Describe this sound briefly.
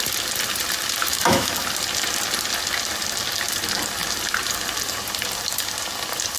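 Oil sizzling and crackling as egg-roll-wrapped shrimp tempura deep-fry in a pot, with metal tongs clicking against the rolls and pot as they are turned.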